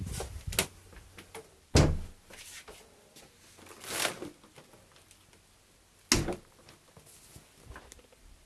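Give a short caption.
Scattered knocks and thuds from someone moving about a small room, with soft rustling between them.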